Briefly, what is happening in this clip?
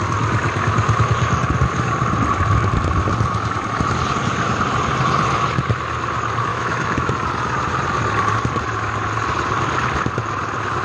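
OO gauge model train running on its track: a steady motor whine that slowly rises and falls in pitch, over a fast clatter of wheels on rails.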